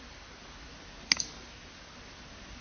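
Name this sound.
computer mouse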